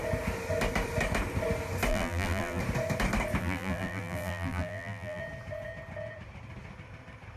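Japanese railway level-crossing warning bell ringing at about three strikes a second, stopping near the end. Under it, the wheels of a Tobu limited express train clatter over the rail joints as it passes the crossing, until the last car clears about halfway through.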